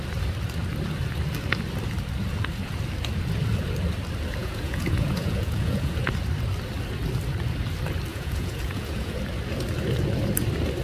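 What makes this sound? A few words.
raindrops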